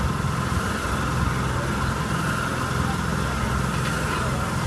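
Steady mechanical hum of a spinning fairground airplane ride running, with voices in the background.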